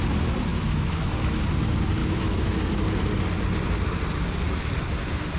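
Steady rumble of city road traffic, an even wash of noise with no single vehicle standing out.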